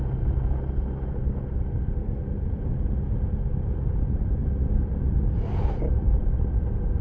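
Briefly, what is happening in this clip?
Motorcycle engine running steadily at cruising speed under wind and road noise, heard from a camera mounted on the bike.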